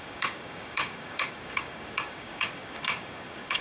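Tilt mount of a Digitus Optidome Pro DN-16043 dome camera clicking as the lens section is tipped by hand: about eight sharp clicks, roughly two a second, as a small row of teeth passes the plastic pawl that locks each step.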